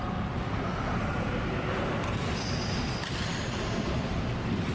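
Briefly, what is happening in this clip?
Badminton being played: shoes squeaking on the court floor and rackets hitting a shuttlecock, over a loud, steady sports-hall din.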